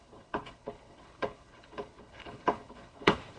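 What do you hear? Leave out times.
Hand screwdriver turning a metal cam-lock dowel screw into a particleboard panel.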